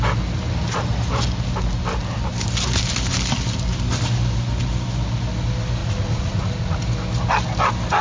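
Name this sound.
dog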